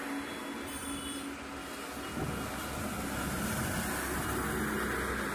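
Loaded diesel truck passing close on a wet highway: its engine rumble and tyres hissing through water on the road swell from about two seconds in and peak a second or two later, over a steady hiss of wet-road traffic noise.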